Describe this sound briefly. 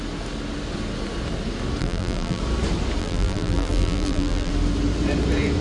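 Interior sound of a 2008 New Flyer C40LFR natural-gas transit bus: the engine idles with a low hum.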